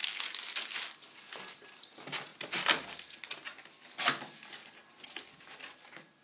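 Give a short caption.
Packaging being handled: a plastic bag rustling and hands moving over styrofoam packing inside a cardboard box, in irregular bursts of rustles and scrapes.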